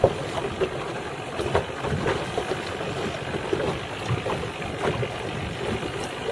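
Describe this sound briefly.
Wind buffeting the microphone on open water, with water lapping and slapping irregularly against the boat's hull.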